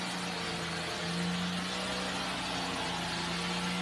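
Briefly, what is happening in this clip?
Toyota Land Cruiser engine running steadily under load as the SUV drives through mud, over a strong steady hiss.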